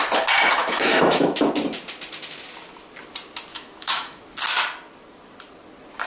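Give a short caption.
Replica M1 Garand rifle firing about eight to ten shots at uneven intervals, each a sharp report with a metallic ring that dies away.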